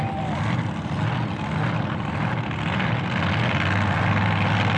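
Mega truck's big engine running at the start line, a deep steady drone that gets louder in the last couple of seconds as it builds revs to launch.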